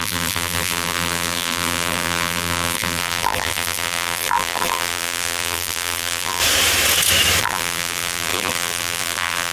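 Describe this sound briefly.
Vegetables sizzling as they sauté in oil in a kadai.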